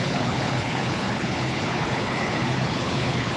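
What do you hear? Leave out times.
Steady mechanical drone and hiss of supermarket machinery: refrigerated display cases and air handling, with a low hum, and a Tennant robotic floor scrubber running as it moves off down the aisle.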